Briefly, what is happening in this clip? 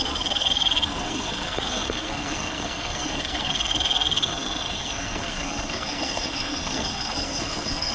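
Chorus of night insects calling over a steady hiss.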